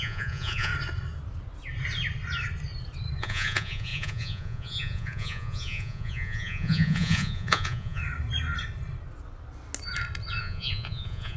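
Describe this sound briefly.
Birds chirping over a steady low background hum.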